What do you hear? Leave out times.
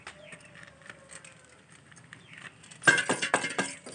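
Kitchen knife clinking and scraping against a steel plate while the seed cores are cut out of green bell peppers. Scattered single clinks.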